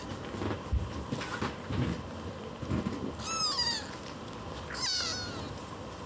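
Kittens mewing: thin, high mews that fall in pitch, a brief one at the start and two clearer ones about three and four and a half seconds in. Between them, soft rustling and a thump about half a second in as the kittens move about on the blanket.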